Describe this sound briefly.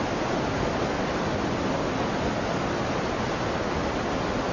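Steady rushing of water, loud and even.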